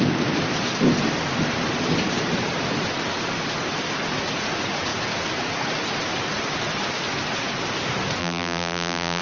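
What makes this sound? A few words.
thunderstorm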